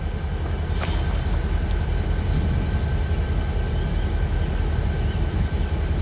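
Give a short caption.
Bessemer & Lake Erie diesel locomotives running close by with a heavy, even engine rumble.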